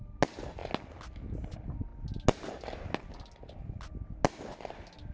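Consumer firework battery firing shot after shot: a loud sharp bang every second or so, with lighter crackling between the bangs.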